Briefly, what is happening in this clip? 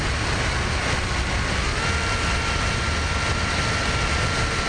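Easystar RC plane's electric motor and propeller whining at a steady pitch over heavy wind rumble on the microphone.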